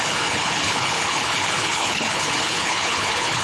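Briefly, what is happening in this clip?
Slices of pasinde meat sizzling steadily in oil in an aluminium pot.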